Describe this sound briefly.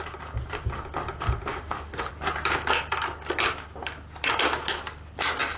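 Quick light metallic clicks and scrapes of a 5 mm Allen key working loose the bolt under a motorcycle's pillion seat.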